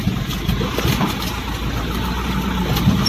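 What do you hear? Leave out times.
Dump truck's diesel engine running while the truck drives slowly over a muddy track, heard from inside the cab, with a few short knocks.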